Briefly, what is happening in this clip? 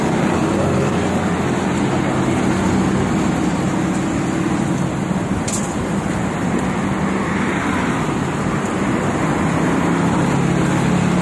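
Steady road traffic: vehicle engines running and passing.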